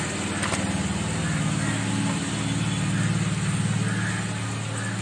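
An engine running steadily at idle: a low, even, finely pulsing hum.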